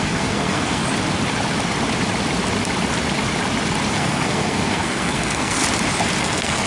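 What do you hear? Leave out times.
Small spring-fed stream running steadily over rocks and debris.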